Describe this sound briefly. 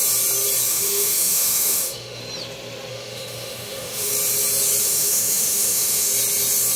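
Power tool running steadily.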